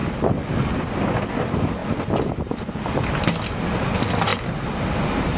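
Steady low rumble of a warship's machinery with wind across the open deck, under a faint steady high whine, and a few light knocks scattered through.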